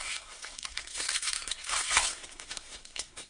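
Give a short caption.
Topps Gypsy Queen baseball card packs being torn open and their wrappers crinkled by hands in nitrile gloves.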